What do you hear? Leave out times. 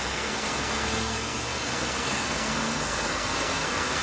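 Steady city street traffic: cars and other motor vehicles running past on the road.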